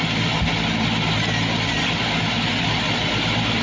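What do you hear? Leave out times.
A steady low mechanical hum, like a motor running, over a faint hiss.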